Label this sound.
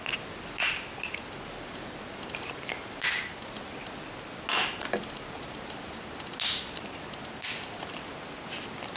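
plastic packaging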